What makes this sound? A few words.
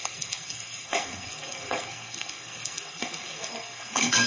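frying pan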